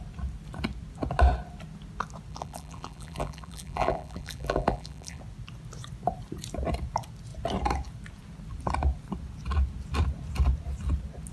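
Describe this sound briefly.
A dog gnawing on a large chew bone.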